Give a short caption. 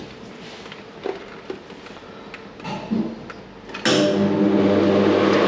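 Hand tools clinking and knocking on metal car parts.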